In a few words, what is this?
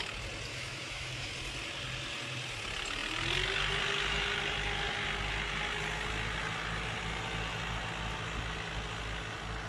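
tractor engine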